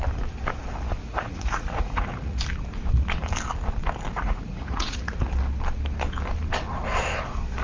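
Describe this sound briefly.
Close-miked eating: chewing and biting on handfuls of rice and curry, with many small sharp mouth clicks and smacks coming irregularly.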